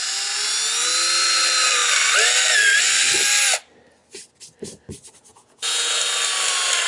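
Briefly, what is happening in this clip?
Power drill boring holes through the plastic bottom of a Pelican 1750 case: two runs.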